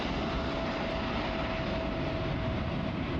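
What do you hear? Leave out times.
Boeing 777-200ER's twin General Electric GE90 turbofans at takeoff thrust during the takeoff roll, lift-off and climb-out: a heavy rumble under a high whine that falls in pitch as the jet passes.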